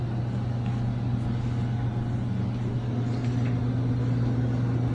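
A steady low hum, like a household appliance or motor running, with a few faint ticks in the second half.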